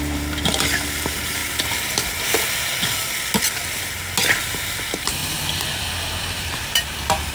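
Stir-frying in a wok: food sizzling in hot oil, with sharp irregular clicks and scrapes of a metal spatula against the wok.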